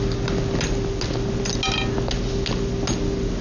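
Brittle spun-caramel cage cracking as it is broken over the cake: about ten faint, sharp little clicks of snapping caramel strands, with a brief cluster about one and a half seconds in.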